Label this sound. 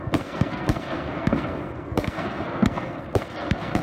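firework cake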